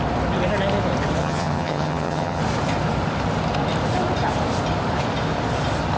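Outdoor ambience picked up by a camera microphone: a steady low rumble with faint voices in the background.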